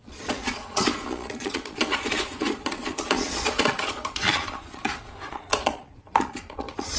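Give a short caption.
Handling noise: hands and speaker wire rubbing and scraping against the inside of an open wooden speaker cabinet.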